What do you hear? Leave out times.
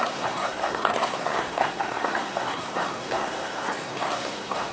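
Pet rats scampering and scrabbling on carpet while playing with a ping pong ball: an irregular patter of small clicks and scratches.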